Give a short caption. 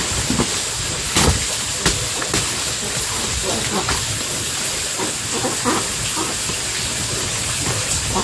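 Cassava roots tumbling out of a woven bamboo basket onto a sack on the dirt.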